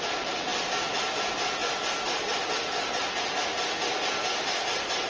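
A loud machine or engine running steadily, with a regular pulse of about four to five beats a second.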